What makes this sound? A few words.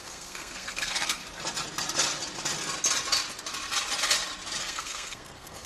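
handling noise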